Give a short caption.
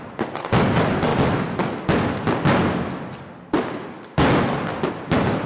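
Mascletà.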